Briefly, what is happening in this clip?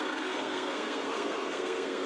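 O gauge model train rolling along its track, a steady rumble of metal wheels on rails with a faint hum.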